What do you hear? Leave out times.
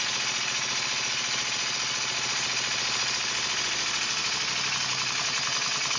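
Small live-steam slide-valve engine running fast.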